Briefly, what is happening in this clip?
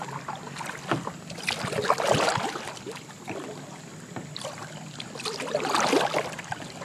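Kayak paddle strokes in calm river water: the blade dips, pulls and splashes.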